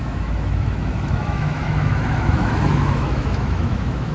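Street traffic noise from cars on a city road, with one car passing, loudest about two to three seconds in.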